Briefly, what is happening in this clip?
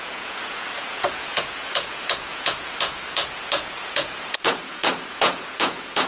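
A hammer driving nails into wooden planks.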